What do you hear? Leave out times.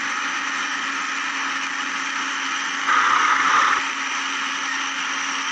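Battery-powered toy remote-control excavator: a steady electric whine.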